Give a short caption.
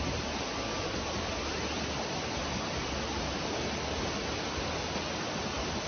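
Loud, steady rush of whitewater: a curtain waterfall and the strong river current tumbling over boulders close to the microphone.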